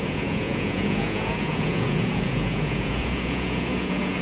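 Diesel engine of a car-carrier truck running steadily under load as the truck crawls around a steep hairpin bend.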